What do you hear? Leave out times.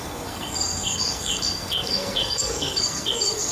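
Small songbirds calling.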